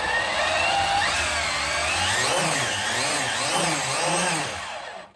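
Electric Traxxas Slash RC truck running flat out on a roller run table: its motor and drivetrain whine and its tyres spin on the bearing-mounted steel rollers, the pitch rising and falling repeatedly with the throttle. It winds down and fades out about four and a half seconds in.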